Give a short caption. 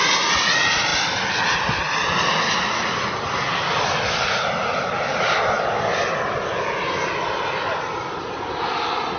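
Radio-controlled model HondaJet's jet engines whining in flight. The pitch swings up and down as the model flies past again and again, over a thin steady high whine.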